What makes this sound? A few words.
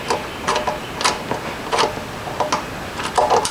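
screwdriver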